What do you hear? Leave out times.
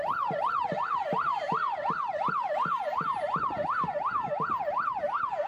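Vehicle siren in yelp mode.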